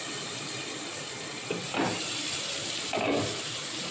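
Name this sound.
frying food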